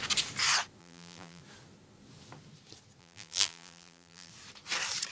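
Pages of a hardcover picture book being handled and turned: paper rustling at the start, a single short tap about three and a half seconds in, and more rustling near the end.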